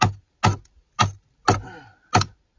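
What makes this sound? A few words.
digging tool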